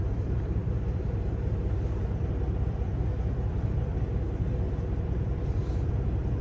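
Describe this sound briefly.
Steady low drone of an idling semi truck engine, heard from inside the cab.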